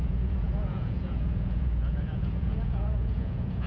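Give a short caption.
Passenger ferry's engines droning low and steady inside the cabin.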